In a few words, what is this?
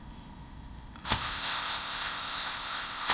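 electric screwdriver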